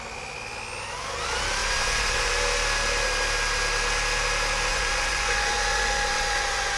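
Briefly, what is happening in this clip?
Corded electric drill cutting a hole through the wall of a plastic rain barrel.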